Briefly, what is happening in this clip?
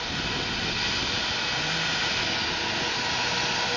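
Jet engines of an Airbus A320-family airliner running steadily while it taxis on the runway.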